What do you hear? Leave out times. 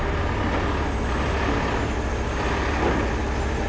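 Heavy rotator tow truck's diesel engine running steadily under hydraulic load while its boom lifts a telehandler upright on cables.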